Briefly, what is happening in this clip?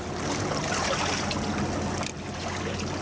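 Water lapping and splashing at a harbour seawall, over a steady low drone of a running engine or machinery.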